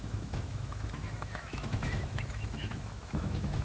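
Hoofbeats of an event horse galloping on grass turf, over a low steady rumble.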